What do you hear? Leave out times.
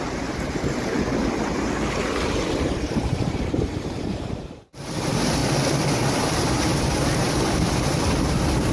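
Shallow stream water rushing and splashing over rocks in a steady roar.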